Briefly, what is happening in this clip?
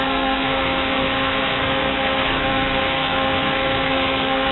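Steady static hiss with a constant electrical hum, picked up on the audio channel of an analog FPV video link and recorded by the DVR. The hum's pitch never changes, so it does not follow the quadcopter's motors or throttle.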